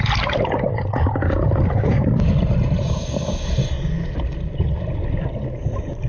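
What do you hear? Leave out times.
Scuba diver breathing through a regulator underwater: three short hisses of inhaled air, with low rumbling exhaled bubbles between.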